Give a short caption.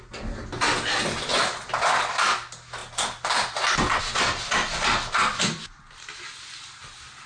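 Irregular scraping, rubbing and crinkling strokes of hands-on floor work: a wet sponge wiped over the plywood subfloor, and a sheet of plastic Ditra XL uncoupling membrane being laid and pressed down.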